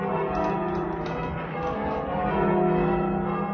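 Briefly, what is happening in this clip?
Church bells being rung full-circle by a band of change ringers.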